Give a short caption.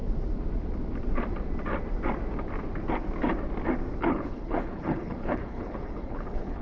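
1/8-scale brushless electric RC motorcycles racing on a tarmac track, heard over a steady low rumble.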